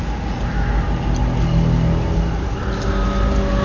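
Ambient intro of a depressive black metal track: a low steady rumble with faint held tones above it and occasional clicks, no band playing yet.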